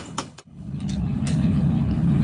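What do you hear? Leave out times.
Steady low rumble of forge-shop machinery running, with a few scattered metallic clinks.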